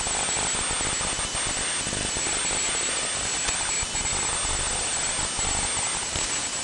radiostorm, statics 133.6823MHz, Nooelec SDR + upconverter
This is part of a series of recordings, shifting to another frequency spectrum. Found structures, mainly old cattle fences and unused telephone lines are used as long wire antennas wit a HF balun and a NESDR SMArt SDR + Ham It Up Nano HF/MF/NF upconverter.